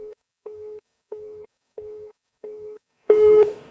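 Telephone-style busy tone on the call line: short beeps at one steady pitch, about one and a half a second, faint at first. About three seconds in, the beeps turn louder and buzzier.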